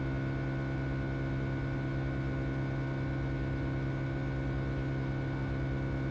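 Boeing 757-200 passenger cabin in flight: a loud, steady drone of engines and airflow with a strong low hum and a thin, steady high whine.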